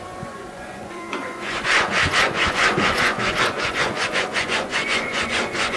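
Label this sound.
hand tool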